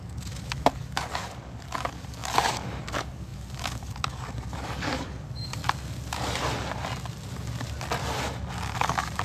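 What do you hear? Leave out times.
Lumps of dry, crumbly brown dirt crushed by hand, with gritty crunching and loose grains falling into the tub.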